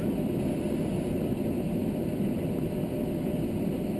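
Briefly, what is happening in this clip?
Steady drone of a light aircraft's engine and propeller, mixed with rushing air, heard inside the cockpit in flight.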